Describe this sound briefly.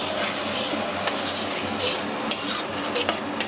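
Ground spice paste frying in a wok with a steady sizzle, stirred and scraped with a metal spatula. The spatula makes frequent irregular clicks and scrapes against the pan.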